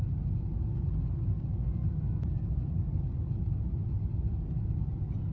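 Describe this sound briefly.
Cabin noise of a Boeing 777 airliner on final approach: a steady low rumble of engines and airflow heard from inside the cabin.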